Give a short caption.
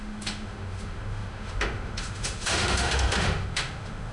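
Handling and movement noises: a run of brief knocks, scrapes and rustles.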